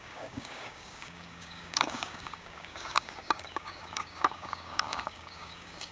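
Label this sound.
footsteps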